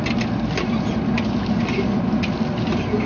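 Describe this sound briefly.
JCB 3DX backhoe loader's four-cylinder diesel engine running steadily under hydraulic load while the machine digs and loads soil. Irregular sharp clicks and ticks come from scattered points throughout.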